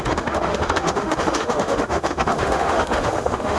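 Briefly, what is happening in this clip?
Yamaha 50 hp outboard motor pushing a small fibreglass boat at speed, running steadily, mixed with wind buffeting the microphone and water rushing past the hull.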